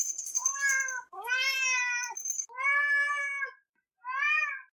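A domestic cat meowing four times in a row, drawn-out meows with the last one shorter.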